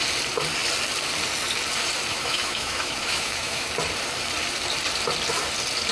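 Sliced onions sizzling steadily in hot oil in a nonstick wok while a wooden spatula stirs them, with a few light knocks of the spatula against the pan. The onions are at the softening stage, not yet browned.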